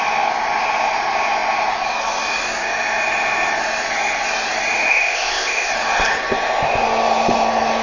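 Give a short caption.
Handheld hair dryer running steadily, its air blown at close range onto wet acrylic pour paint on a canvas.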